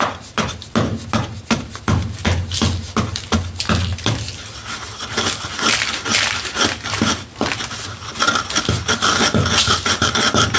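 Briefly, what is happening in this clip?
Pestle pounding and grinding a block of gym chalk in a bowl, crunching it down to powder.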